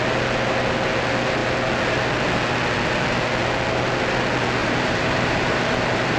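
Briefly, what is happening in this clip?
Small single-engine propeller aircraft's engine and propeller heard from inside the cabin: a very loud, unchanging drone with a steady low hum.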